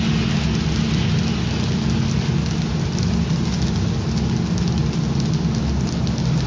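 Freshly roasted coffee beans pouring from a Probat drum roaster into its cooling tray and churned by the rotating stirring arms: a steady rattling hiss of many small ticks. Under it runs the steady hum of the roaster's motor and cooling fan.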